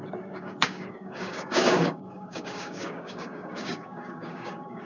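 Bristle brush scrubbing oil paint onto canvas in a few short strokes, the loudest about two seconds in, with a sharp tap about a second in.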